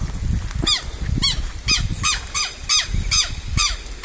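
Southern lapwing (tetéu) giving repeated harsh alarm calls, about two a second, each a short sharp note. This is the bird's alarm at people close to its nest and chicks.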